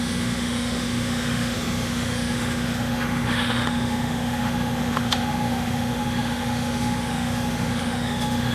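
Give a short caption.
Kitten purring steadily, a low continuous rumble under a steady hum.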